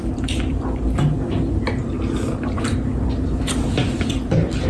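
A person drinking from a plastic water bottle: faint gulps and swallows with a few small clicks from the bottle.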